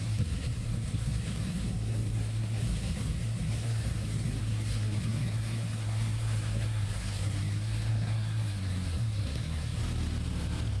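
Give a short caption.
Several ATV engines running and revving as the quads plough through deep bog mud. A steady low engine note holds throughout.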